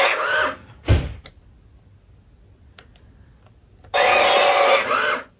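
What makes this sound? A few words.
toy motor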